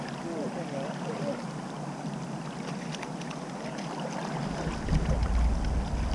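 Steady noise of flowing river water, with a low wind rumble on the microphone from about four and a half seconds in.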